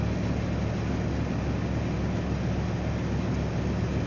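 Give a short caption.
Steady drone of a passenger riverboat's engine while the boat is under way, an even hum over a low rumble.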